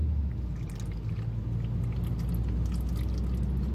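Drinking from an aluminium can: faint liquid sounds and swallows over the steady low rumble of a car cabin.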